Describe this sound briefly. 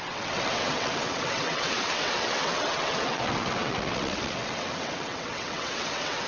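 Steady rushing roar of a jet aircraft launching from a carrier deck.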